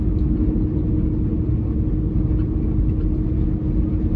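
Peterbilt 389 semi truck heard from inside its cab at highway speed: a steady, even drone of engine and road noise with a constant hum running through it.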